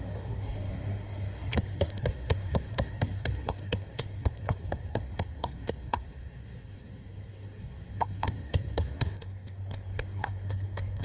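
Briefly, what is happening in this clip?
Wooden pestle pounding chillies, garlic and salt in a wooden mortar.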